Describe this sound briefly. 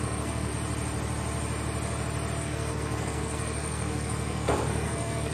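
Engine and hydraulic power unit of heavy scrap-handling machinery running steadily while a grapple loads a scrap car shell into a car baler.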